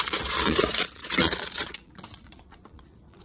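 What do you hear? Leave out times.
Food packaging handled by hand.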